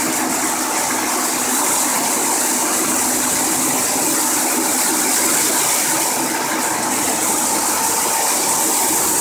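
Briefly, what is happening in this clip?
75 hp 84-inch Blanchard rotary surface grinder running, its abrasive wheel grinding metal on the turning chuck under a spray of coolant: a loud, steady hiss of grinding and splashing coolant over a steady machine hum.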